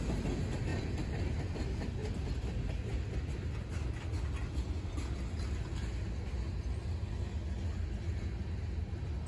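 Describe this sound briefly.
Freight train rolling past at close range, steel wheels rumbling and clattering on the rails as hopper and tank cars go by.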